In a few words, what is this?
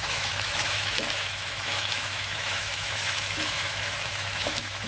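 frying pan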